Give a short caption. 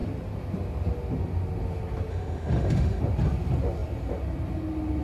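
Running sound inside a JR 415 series motor car (MoHa 415): the traction motor and gear whine falls steadily in pitch as the train slows, over the rumble of wheels and track.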